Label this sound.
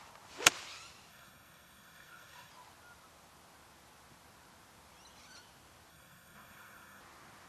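golf shot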